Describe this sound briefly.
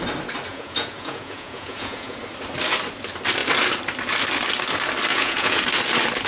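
Blocks of tofu set one at a time into an oiled non-stick frying pan, giving scattered soft knocks and clicks.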